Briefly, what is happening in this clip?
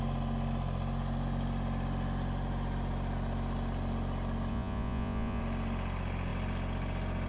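Kubota compact tractor's diesel engine running steadily while its front loader pushes into brush.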